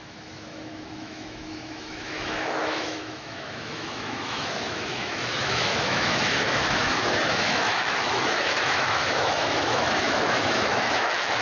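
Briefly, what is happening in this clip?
Twin J79 turbojets of an F-4EJ Kai Phantom II on its takeoff run.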